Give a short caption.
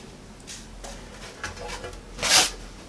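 Suction-cup tabs on a stainless-steel tile hole saw guide being released and the guide lifted off a porcelain tile.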